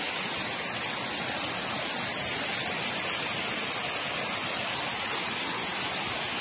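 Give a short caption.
Steady rushing hiss, strongest in the highs, with no voices.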